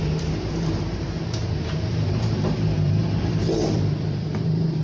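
A steady low hum and rumble, with a few faint clicks and a brief louder bump a little before four seconds in.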